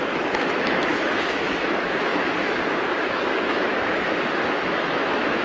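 Steady rush of flowing creek water, with a few faint ticks about a second in.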